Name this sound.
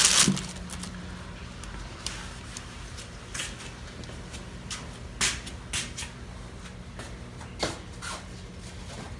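plastic sheeting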